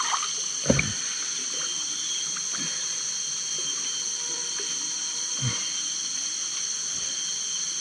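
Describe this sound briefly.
Steady high chorus of forest insects, with brief water drips and splashes from a gill net being handled at the river.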